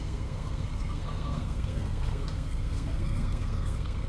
Plänterwald, Berlin - BVG ferry boat, jetty, people waiting
people waiting at jetty, for public transport ferry boat over river Spree.
(tech note: SD702 DPA4060)
22 April 2012, ~16:00